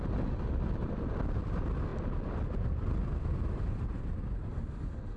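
Yamaha Serow 250 motorcycle riding at road speed: wind rumbling over the handlebar-mounted microphone, mixed with the single-cylinder engine's running note.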